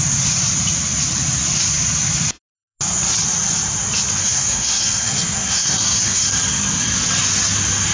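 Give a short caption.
Steady low engine rumble, like a motor vehicle running close by or passing traffic.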